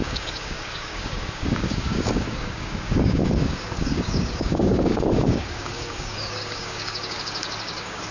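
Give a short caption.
Outdoor parkland ambience: small birds chirping.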